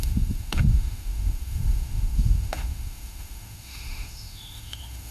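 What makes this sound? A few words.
baseball glove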